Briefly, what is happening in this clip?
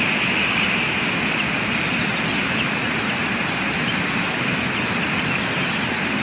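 Steady, even hiss of rain.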